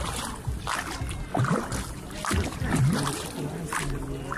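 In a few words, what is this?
oars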